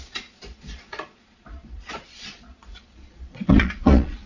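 Paper rustling and small clicks as an envelope is opened and the letter inside is handled, then two dull knocks close together near the end.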